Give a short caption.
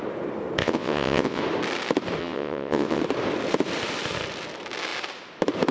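Professional aerial fireworks display: a rapid, near-continuous run of shell bursts and launches over steady crackling, with only brief lulls.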